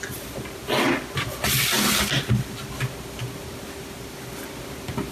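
Clear plastic ruler tapped down and slid across drawing paper: a faint tap about a second in, then a short scraping rustle, on a drafting table.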